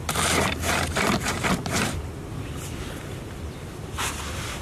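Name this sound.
handling noise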